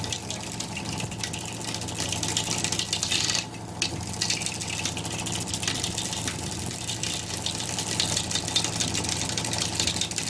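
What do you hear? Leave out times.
The sailing ship's onboard machinery running with a steady low hum, with a constant rushing noise of wind and sea over it.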